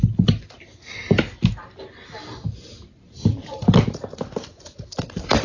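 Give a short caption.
A kitten pouncing and scrambling on a wooden floor while playing with a feathered toy: repeated thumps of landing paws and body.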